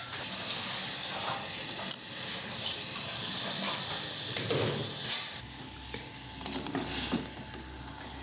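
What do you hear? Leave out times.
Instant noodles boiling in water in an aluminium pot on a gas stove: a steady hissing noise with a few light knocks.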